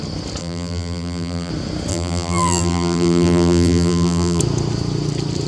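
Steady high-pitched insect drone, with one short high chirp-like call a little before halfway, then a low rumble for about two seconds.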